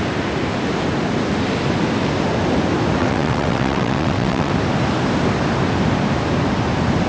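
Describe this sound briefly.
Ocean surf washing onto a beach.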